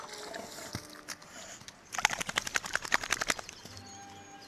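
A wet boxer dog climbing out of shallow river water onto the bank, with a quick run of sharp splashes and slaps about two seconds in, roughly seven a second for a second and a half.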